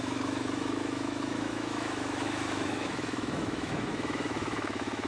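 A vehicle's engine running steadily at an even, low speed while driving, a constant pulsing hum.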